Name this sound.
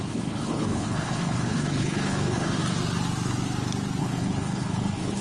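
motor vehicle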